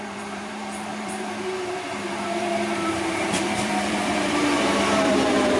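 Diesel railcar pulling into a station platform, growing steadily louder as it comes alongside, with a whine that slowly falls in pitch as it slows.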